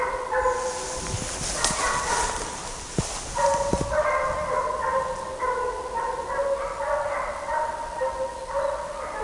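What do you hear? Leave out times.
Scent hounds giving tongue on a fox's track.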